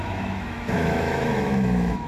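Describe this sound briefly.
Diesel engines of semi trucks running steadily as they go by, a low drone.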